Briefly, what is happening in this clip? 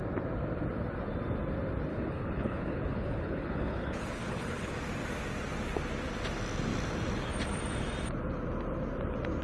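Steady road traffic noise of passing vehicles, with no one speaking.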